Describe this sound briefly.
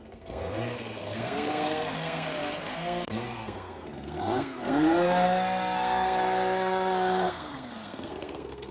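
Gas string trimmer's two-stroke engine idling.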